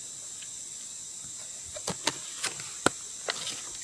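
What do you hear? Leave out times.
Scattered sharp light clicks and taps from a clear plastic food container being handled.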